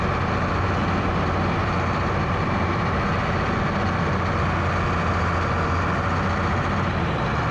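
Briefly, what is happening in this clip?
Allis-Chalmers farm tractor's diesel engine running steadily under load, pulling a heavy loaded manure spreader across a field.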